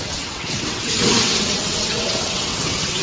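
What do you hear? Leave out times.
Water running from wall faucets in a mosque ablution area as people wash for wudu: a steady splashing hiss, with faint voices behind it.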